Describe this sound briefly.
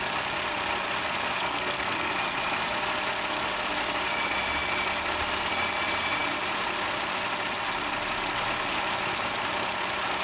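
2009 BMW 5 Series engine idling steadily at about 660 rpm. It has an intermittent misfire on cylinder 3, caused by a failing ignition coil.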